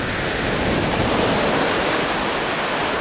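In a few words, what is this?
ocean waves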